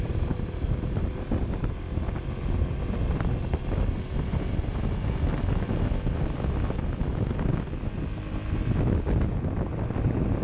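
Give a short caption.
Honda Innova's 125 cc single-cylinder four-stroke engine running steadily under load on a steep uphill climb, with wind rumbling over the microphone.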